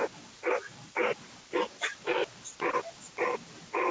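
A dog barking faintly and repeatedly, about eight short barks at a steady pace of roughly two a second.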